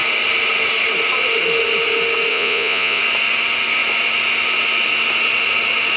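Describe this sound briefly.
Countertop blender switched on and running at one steady speed, blending lemon juice as olive oil is poured in through the lid to make a marinade.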